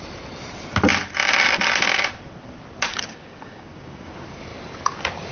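Small metal screws clinking: a sharp clatter about half a second in, a ringing metallic rattle lasting about a second, then a few light clicks.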